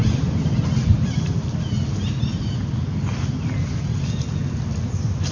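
Outdoor ambience: a steady low rumble, with scattered short high chirps and a few light rustles over it.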